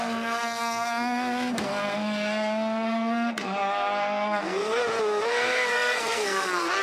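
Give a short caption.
Hillclimb race cars, among them a Peugeot 206 and a Renault Clio, accelerating hard through bends one after another. Each engine note climbs through a gear and drops at the shift.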